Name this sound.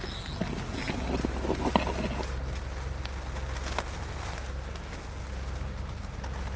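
slingshot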